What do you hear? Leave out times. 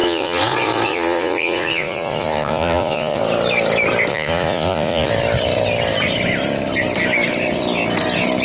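Two-stroke chainsaw held at full throttle at a steady high pitch as it cuts into a kikar (acacia) branch.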